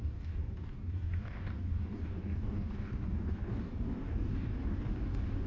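Steady low rumble of a mountain bike rolling along a dirt singletrack: tyres on packed dirt mixed with wind buffeting the camera's microphone, with a few faint clicks and rattles from the bike.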